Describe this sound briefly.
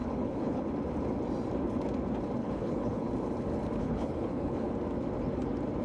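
Steady road and engine noise inside a moving car.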